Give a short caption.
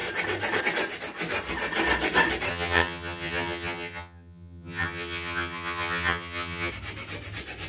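A block of homemade chocolate being grated on a small metal hand grater: quick, steady rasping strokes.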